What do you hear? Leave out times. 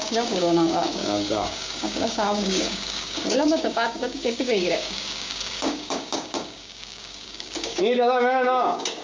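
Steel ladle scraping and tossing noodles in a hot metal kadai, with squeaky scrapes of metal on metal over the sizzle of stir-frying.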